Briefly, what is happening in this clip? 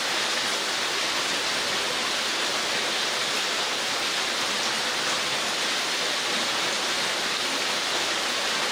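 Heavy rain falling steadily on tree foliage, a continuous even hiss of water.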